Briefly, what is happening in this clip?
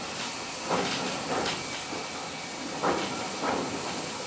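Small steam train running along the line, heard from aboard: a steady steam hiss under an uneven run of knocks and rattles from the train on the track.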